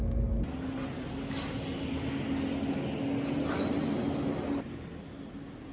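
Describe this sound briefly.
A motor vehicle's engine running close by on the street, a steady hum over a heavy low rumble.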